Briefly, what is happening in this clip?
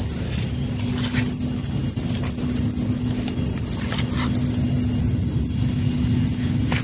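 Many farmed crickets chirping together in a steady, fast-pulsing trill, with a low steady hum beneath.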